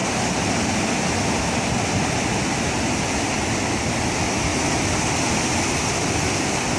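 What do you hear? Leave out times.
Pacific Ocean surf breaking and washing in over a rocky, stony shore: a steady rush of waves that swells and eases a little.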